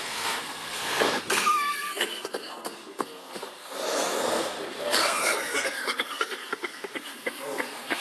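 A man coughing in rough fits, a bout about a second in and another about five seconds in: a smoker's cough from smoking a blunt.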